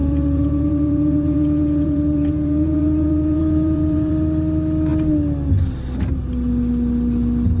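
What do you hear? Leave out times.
2015 GMC Sierra 3500HD wrecker with its 6.6 Duramax diesel driving along a road, heard from inside the cab.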